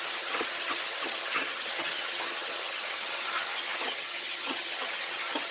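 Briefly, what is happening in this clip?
Steady hiss of light rain.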